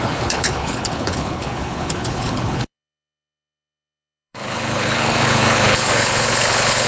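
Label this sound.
pressure washer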